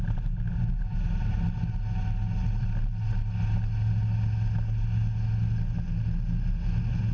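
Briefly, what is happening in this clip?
A road vehicle driving along at steady speed: a low engine drone with tyre and wind noise, rising and falling slightly in pitch now and then.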